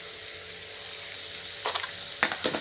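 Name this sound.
frying onions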